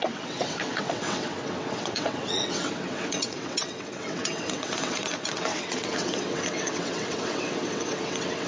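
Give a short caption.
Small metal starter-motor parts clicking and clinking as they are worked with pliers, handled and set down.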